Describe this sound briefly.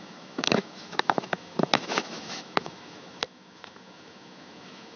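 Sharp plastic clicks and taps as a white iPod Shuffle dock, with the player seated in it and its cable coiled around the base, is handled and turned in the hand.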